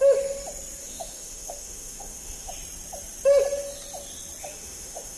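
Hornbill calling: two loud calls about three seconds apart, with fainter, evenly spaced notes about two a second between them, over a steady high hiss.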